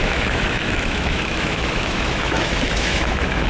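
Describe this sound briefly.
Mountain bike rolling along a gravel track: tyres crunching on loose stones, with scattered small clicks and rattles from the bike, over a steady rumble of wind on the microphone.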